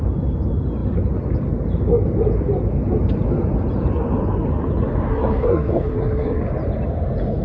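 Steady low rumble of wind buffeting the microphone, with a few faint, brief higher sounds over it.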